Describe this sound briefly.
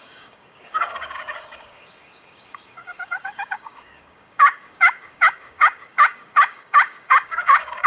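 Turkey yelping.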